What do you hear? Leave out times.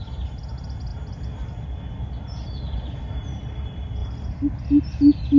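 Greater coucal calling.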